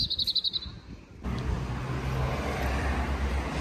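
A bird calling outdoors in quick trains of high chirps with a short falling whistle for about the first second. About one and a half seconds in the sound changes abruptly to steady outdoor background noise with a low hum.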